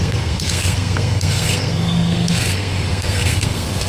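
Carrot being peeled: a few short, light scrapes of a vegetable peeler along the carrot, over a low steady hum.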